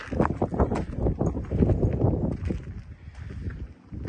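Footsteps on gravel, an irregular series of steps.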